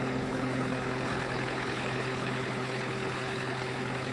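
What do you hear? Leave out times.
Bobcat T76R compact track loader's 74 hp diesel engine running.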